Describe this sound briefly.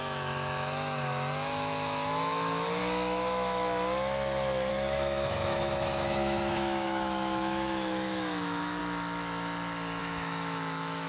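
Modified two-wheel-drive Chevrolet pull truck's engine at full throttle, dragging a weight-transfer sled down a dirt track. A loud low drone comes first.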